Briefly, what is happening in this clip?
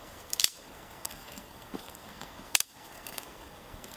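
Small fire of dry twigs and sticks crackling.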